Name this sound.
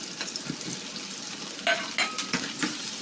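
frying food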